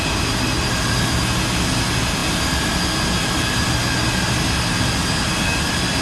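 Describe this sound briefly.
Rack-mounted servers' cooling fans and power supplies running: a steady whir with several high whining tones.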